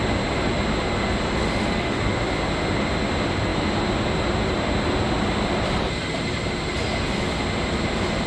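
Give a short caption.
Steady factory machinery noise from an overhead conveyor line carrying racks of pliers through a processing machine.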